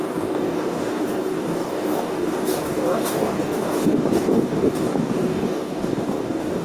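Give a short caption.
Indistinct voices over a steady low hum, with occasional short light clinks and clicks.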